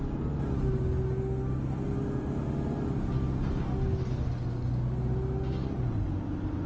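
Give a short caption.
Alexander Dennis Enviro200 single-deck bus heard from inside the saloon.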